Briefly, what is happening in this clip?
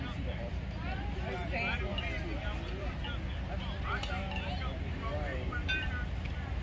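Scattered distant voices of spectators and players chattering, over a steady low rumble.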